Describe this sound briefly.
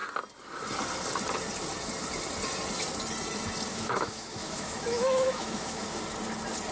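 Top-load washing machine filling with water: a steady rush of running water into the tub.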